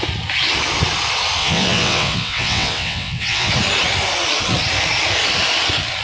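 Mini toy quadcopter's small motors spinning with the propellers off: a high whirr that is throttled up in surges of two to three seconds, dipping briefly between them.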